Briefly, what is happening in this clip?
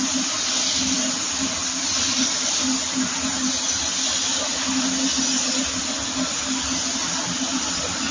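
Compressed-air spray gun hissing steadily as it sprays paint onto a car body panel, over a steady low hum.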